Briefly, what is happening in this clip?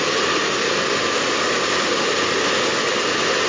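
A brief bump.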